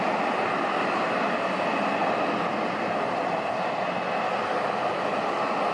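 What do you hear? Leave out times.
Jet airliner engines running at taxi power.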